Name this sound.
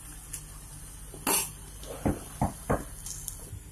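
spoon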